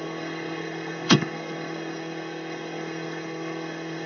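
A single sharp click about a second in, of the kind made at a computer while editing a document, over a faint steady hum of several tones.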